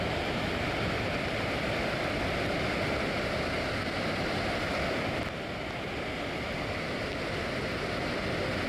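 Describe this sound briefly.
Victoria Falls' Main Falls.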